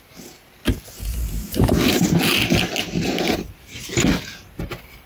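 Handling noise of a Braun Nizo 801 macro Super 8 camera turned over in the hands: a click about half a second in, a stretch of rubbing and scraping against the body, a knock a little after, then a few small clicks.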